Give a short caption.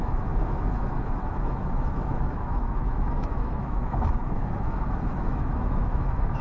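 Car cabin noise at highway speed picked up by a dashcam.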